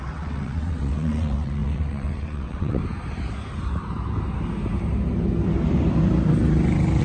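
A motor vehicle engine running steadily, a low hum that grows louder over the second half.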